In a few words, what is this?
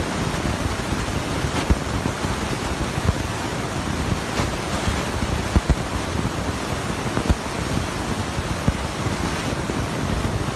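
noise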